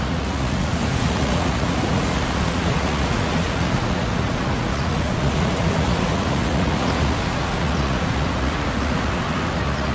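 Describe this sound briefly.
Steady low diesel drone of a tugboat and a large container ship passing close by, under a constant rush of wind and river water.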